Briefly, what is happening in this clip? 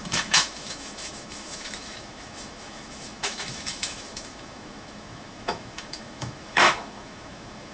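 Small clicks and taps of a screwdriver and fingers working inside an opened Toshiba Satellite Pro A300 laptop.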